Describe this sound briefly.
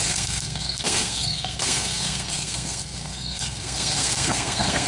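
Machete chopping at a banana bunch and its stalk.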